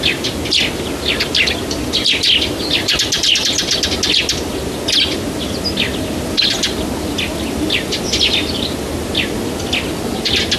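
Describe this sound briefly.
Small songbirds chirping and singing: many short, high notes and quick trills following close on one another.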